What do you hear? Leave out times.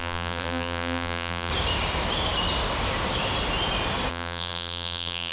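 Flies and other insects buzzing in a summer forest, one passing close with a brief wavering hum.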